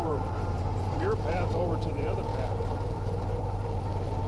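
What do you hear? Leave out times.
A John Deere Gator utility vehicle's engine running steadily while driving, with a whine that drifts up and down with speed.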